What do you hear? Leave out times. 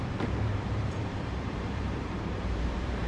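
Street traffic with a steady low rumble.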